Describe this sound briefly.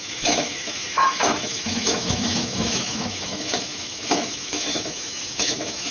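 Boiled, mashed potato frying in hot oil in a metal kadai, sizzling steadily while a metal spatula stirs and scrapes through it, with repeated sharp knocks of the spatula against the pan.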